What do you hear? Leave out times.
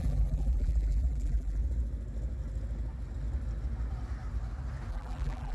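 Car engines running as vehicles move slowly past.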